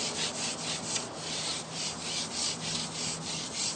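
Carbon fishing pole sliding back over a pole roller as it is shipped in: a rubbing swish that swells and fades about four times a second, with a faint low hum that comes and goes.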